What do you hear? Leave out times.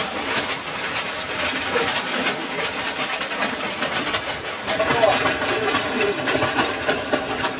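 Heavy hail coming down: a dense, continuous clatter of hailstones striking the ground and roofs, with voices faintly underneath.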